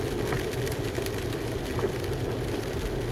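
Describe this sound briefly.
Car interior noise while driving on wet roads: steady engine hum and tyre hiss with scattered light taps.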